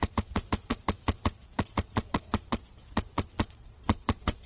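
Airsoft rifle firing a rapid string of single shots, about five or six sharp cracks a second with a few brief pauses.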